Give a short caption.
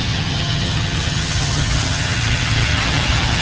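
Street traffic: cars passing one after another, their tyre and engine noise swelling and fading several times, over a low wind rumble on the microphone.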